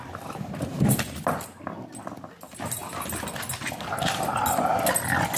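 English bulldog making play noises for a couple of seconds near the end. Two sharp knocks about a second in.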